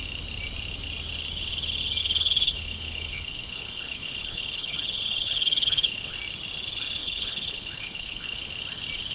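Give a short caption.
Night-time woodland chorus of high, steady trilling calls from small animals, repeating throughout.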